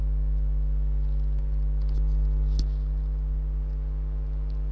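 Steady low electrical mains hum with a buzz from the recording setup, with a few faint clicks near the middle.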